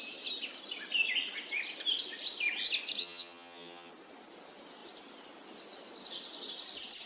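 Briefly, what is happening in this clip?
Many small birds chirping and twittering together in a dense, overlapping chorus of quick high notes.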